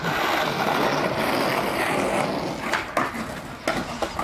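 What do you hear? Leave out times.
Skateboard wheels rolling on rough asphalt.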